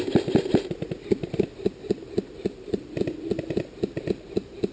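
Airsoft rifle shots: a rapid string of sharp cracks, about five a second and loudest in the first second, then softer, more spaced shots until shortly before the end.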